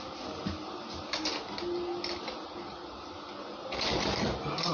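Metal door lock with a broken handle being worked by hand, clicking and rattling, with a burst of sharp clicks about four seconds in.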